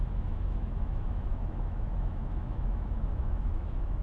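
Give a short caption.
Interior noise of a BMW 730d cruising at motorway speed: a steady rumble of tyres on the road mixed with the drone of its 3.0-litre straight-six diesel, heard from inside the cabin.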